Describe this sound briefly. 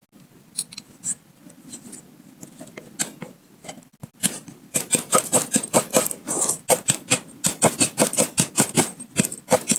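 Large knife blade shaving a wooden stick to a point: quick runs of short, sharp scraping cuts with brief pauses between runs.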